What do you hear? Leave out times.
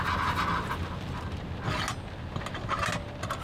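Sharp clicks and metal clinks of a compact canister camp stove being handled and its pot-support arms unfolded.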